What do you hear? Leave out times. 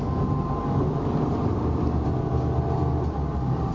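Cummins ISL9 diesel engine and drivetrain of a 2011 New Flyer XD40 bus running under way, heard from inside the cabin as a steady drone.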